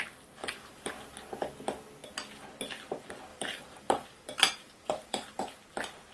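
A fork mixing fish mince and egg in a glass bowl: irregular clinks and scrapes of the fork against the glass, about three a second.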